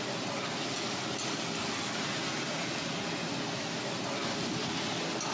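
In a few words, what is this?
wok cooking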